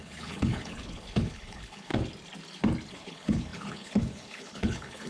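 A hand-held stone pounds fish-feed pellets wrapped in a mesh cloth on a wooden board, nine dull strikes in a steady rhythm a little faster than one a second, crushing the feed fine.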